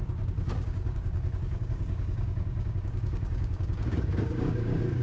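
An off-road vehicle engine runs steadily while riding a trail, with a knock about half a second in and the revs changing about four seconds in.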